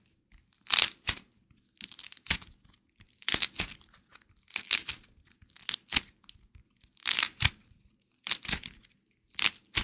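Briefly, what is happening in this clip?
Hands cracking and crushing a dried, glossy-coated white air-dry clay figure: the hard outer skin cracks and the soft clay inside crunches and tears.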